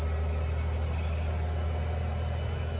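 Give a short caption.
City bus engine and drivetrain running under way.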